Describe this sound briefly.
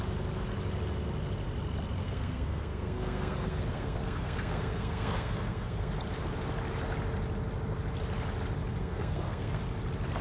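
A boat's engine running steadily, a constant low rumble with a steady hum, over water rushing along the hull in the boat's wake.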